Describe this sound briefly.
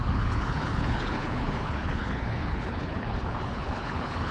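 City street traffic: cars driving past on a downtown road.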